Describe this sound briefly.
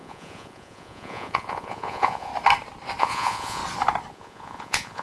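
Hard plastic parts of the Carbon-Freezing Chamber playset being handled and pressed together: scattered small clicks and rubbing, with three sharp clicks.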